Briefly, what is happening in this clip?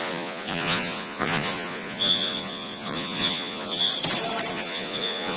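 Basketball game in a gym: a ball bouncing on the hardwood court in sharp knocks, with short high squeaks of sneakers on the floor.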